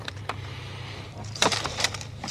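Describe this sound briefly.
Insulated electrical cables scraping, rattling and ticking against each other and a PVC conduit fitting as they are fed into the conduit.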